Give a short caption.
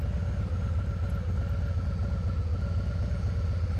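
2023 Harley-Davidson Heritage Classic's Milwaukee-Eight 114 V-twin running at low revs, its pitch rising and falling a few times.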